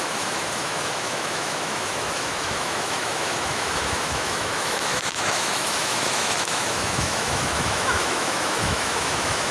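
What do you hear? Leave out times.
Heavy rain falling steadily on roofs and trees.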